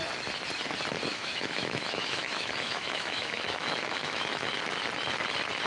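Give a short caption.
Heavy rain falling on an umbrella held overhead: a steady hiss dense with the sharp ticks of drops striking the canopy.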